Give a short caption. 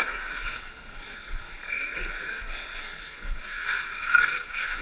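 Brushless electric RC cars running over forest ground.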